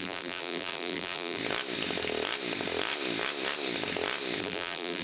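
Gnome monkey bike's high-compression 23 bhp engine revved in a rapid series of throttle blips, the pitch shooting up and dropping back about twice a second. It only has a 400 g flywheel, so it revs up very fast.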